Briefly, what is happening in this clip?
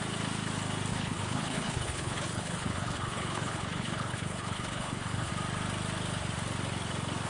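Bajaj motorcycle engine running, heard from the rider's seat.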